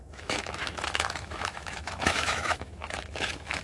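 Ration packets and their wrappers crinkling and rustling as they are handled, in irregular rustles with a short tap a little past two seconds in.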